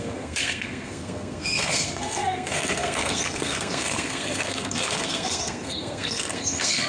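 A series of sharp crunches and rustles, about seven distinct crunches spaced irregularly, with softer rustling between them.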